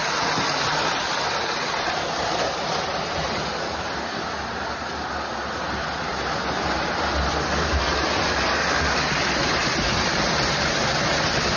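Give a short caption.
O-scale model trains running on three-rail metal track, a continuous rolling rattle of wheels and motors that grows louder and softer as the cars pass near.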